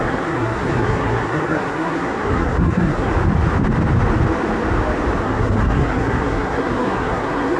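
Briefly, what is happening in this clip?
Low, irregular rumbling under a steady background hiss, with no clear event.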